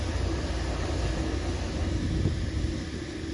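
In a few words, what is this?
pressure washer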